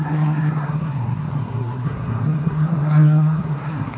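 A motor running with a low, steady hum that swells to its loudest about three seconds in.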